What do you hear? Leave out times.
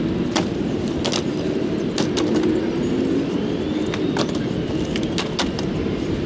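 Small petrol engine of lawn equipment running, its pitch rising and falling with the throttle.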